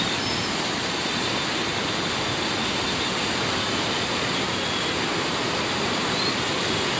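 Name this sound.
flooding river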